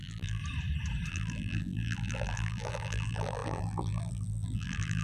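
Footsteps rustling through wet marsh grass, picked up by a chest-mounted phone, over a steady low rumble on the microphone.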